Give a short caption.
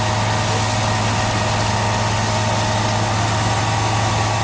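A fire engine's motor running steadily, a low, even drone.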